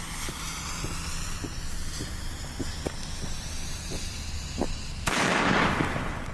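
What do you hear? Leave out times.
A single-shot firework bomb tube (shell tube): the lit fuse fizzes with small crackles.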